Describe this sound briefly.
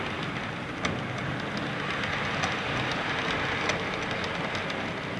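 Model Glacier Express train running past on its narrow-gauge track: a steady rushing rolling noise with scattered sharp clicks.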